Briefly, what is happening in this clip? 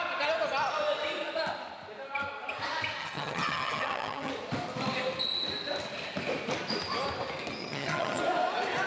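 Group of people running and dodging on a sports hall floor: a scatter of quick footfalls and thuds mixed with shouting and excited voices, echoing in the large gym.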